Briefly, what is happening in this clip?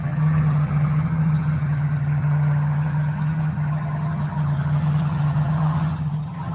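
1983 Thibault ladder fire truck's engine running as the truck is manoeuvred, its pitch rising and falling repeatedly with the throttle.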